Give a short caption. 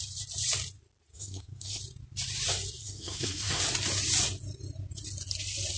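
Siberian iris leaves rustling in the hands as they are gathered and twisted into a braid, in irregular scratchy bursts over a low steady rumble.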